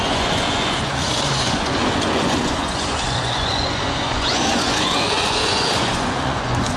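Traxxas Maxx RC truck's brushless electric motor whining over a haze of tyre and ground noise, revving up sharply about four and a half seconds in with a rising whine that fades out a second and a half later.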